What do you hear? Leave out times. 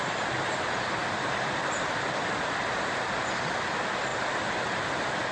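Steady rush of a shallow river flowing around stepping stones.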